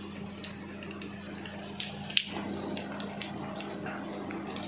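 Steady rain hiss with a low steady hum underneath, and one sharp click about two and a half seconds in.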